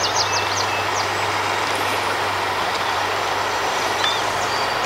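Outdoor ambience: a steady, even background noise with a low hum under it, and a quick run of faint high chirps in the first second or so.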